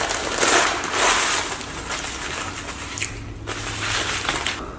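Rustling and crinkling of food and paper wrappers as a burger is handled at a table, loudest about a second in.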